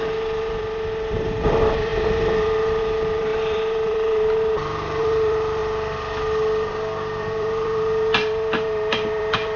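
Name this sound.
hammer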